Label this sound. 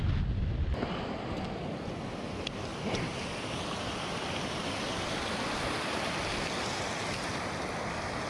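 wind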